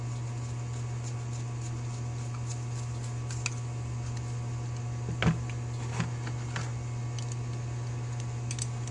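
Screwdriver driving a small screw into a Holley 4000 carburetor's economizer: scattered small clicks and taps, several close together about halfway through, over a steady low hum.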